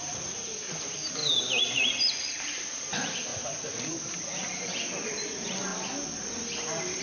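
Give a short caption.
A steady, high-pitched drone of insects.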